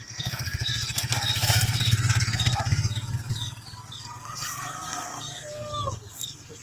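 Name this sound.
rooster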